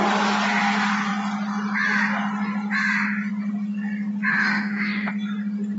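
Crows cawing: three caws stand out, about one and a half, two and a half and four seconds in, over a steady low hum.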